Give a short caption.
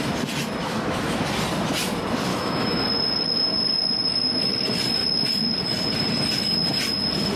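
Long train of Freightliner coal hopper wagons rolling steadily past on a curve, wheels clacking over rail joints.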